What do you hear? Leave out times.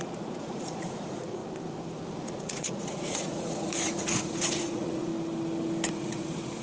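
Handling noise: fingers rubbing and scraping right against the microphone.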